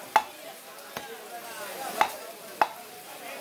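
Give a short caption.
A large knife chopping a grass carp crosswise into steaks on a wooden log chopping block.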